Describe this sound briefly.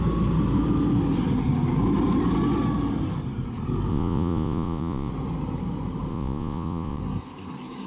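JCB 4DX backhoe loader's diesel engine running as the machine works.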